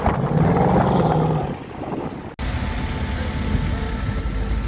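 Ford Mustang GT's 5.0-litre V8 pulling away, its exhaust note fading over about two seconds. After a sudden cut, another Mustang idles with a steady low rumble.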